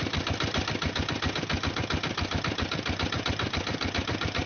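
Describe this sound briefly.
Small single-cylinder engine of a walk-behind power tiller running steadily at a fast, even firing beat while it drives a centrifugal water pump.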